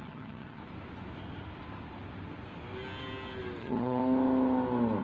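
Cattle mooing twice, about two and a half seconds in: first a quieter call, then a louder, lower one lasting over a second, each dropping in pitch as it ends.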